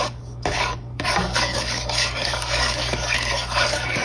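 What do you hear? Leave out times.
Wooden spatula stirring and scraping a thick paste of cocoa powder, sugar and hot water around a non-stick pot, in repeated strokes broken by a few short pauses.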